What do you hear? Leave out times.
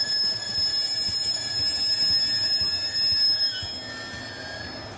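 Wheels of a slow-moving freight train, an EF210 electric locomotive hauling container wagons, squealing with several steady high-pitched tones over a low rolling rumble.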